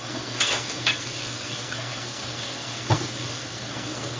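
Steady hiss with a low hum under it, broken by a few light clicks about a second in and a sharper knock about three seconds in.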